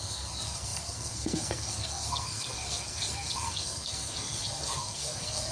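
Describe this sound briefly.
Outdoor ambience of birds calling over a steady, rapid high-pitched chirping.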